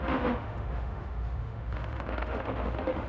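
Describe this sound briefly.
Large fireworks display going off: a continuous low rumble of booms.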